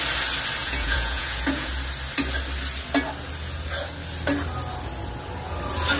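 Roasted gram flour in a metal kadhai sizzling as hot sugar syrup is added little by little. A metal spoon stirs and scrapes the pan, with several sharp clicks against its side.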